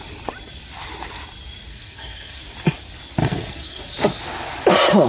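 A few faint knocks and rustles, then a person coughing near the end.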